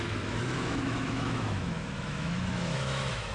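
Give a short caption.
Maruti Gypsy's engine revving up and down as the 4x4 drives through soft sand.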